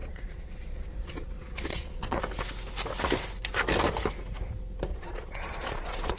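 Paper rustling and crinkling as a printed instruction booklet is handled and its pages are turned, with scattered light knocks; the handling is loudest about four seconds in, over a low steady hum.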